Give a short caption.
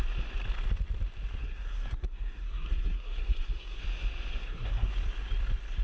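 Loud, steady wind buffeting on the microphone at speed, over the rumble of a drift trike's wheels rolling on asphalt, with a hiss that swells now and then.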